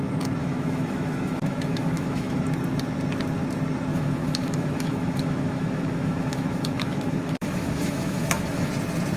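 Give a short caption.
Food simmering in an enamel saucepan while it is stirred with a wooden spoon, over a steady hum.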